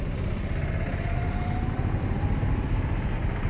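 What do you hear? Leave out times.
Road traffic noise: a steady rumble of passing vehicles.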